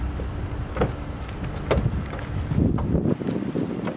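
Driver's door of a 2010 Mazda 6 sedan being opened: sharp latch clicks about a second in and again just before two seconds, then a short stretch of rustling handling noise, over a steady low outdoor rumble.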